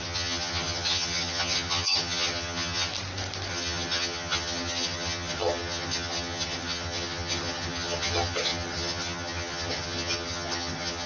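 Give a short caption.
Fried rice sizzling quietly in a wok, with a low steady hum and a few small clicks.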